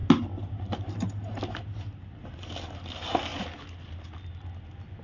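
Cardboard parts box being opened and handled, with a few sharp clicks and scrapes, then crinkling of the plastic bag inside about three seconds in, over a low steady hum.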